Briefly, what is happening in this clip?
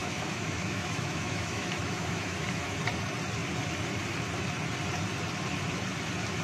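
Steady hiss of vegetables stir-frying in a wok on a gas stove, with a few light clicks of a wooden spatula against the pan.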